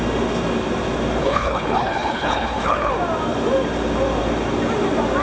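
Voices of other people talking, clearest about one and a half to two and a half seconds in, over a steady low rumble.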